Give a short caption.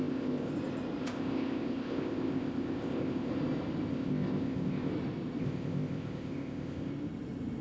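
Low rumble of a passing vehicle with a faint whine that slowly falls in pitch.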